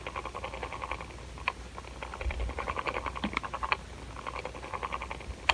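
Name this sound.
toy motor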